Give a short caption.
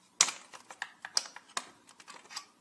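Irregular light clicks and taps as a metal prying tool works at the clips of a dishwasher's plastic door-lock housing.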